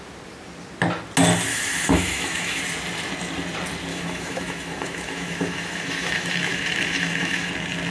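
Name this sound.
hot metal ball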